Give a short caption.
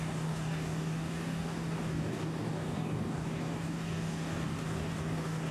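Tow boat's engine running at a steady pace with an unchanging drone, over the rush of water and wind noise.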